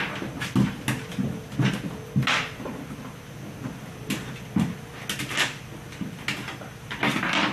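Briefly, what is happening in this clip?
A puppy batting an ice cube around a hardwood floor.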